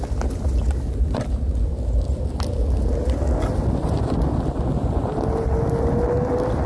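Floatwheel ADV one-wheeled electric board rolling over grass and then pavement: a steady low rumble of the tyre with a few sharp clicks, a strong one about one and a half seconds in. Near the end the hub motor's faint whine grows and rises slightly in pitch.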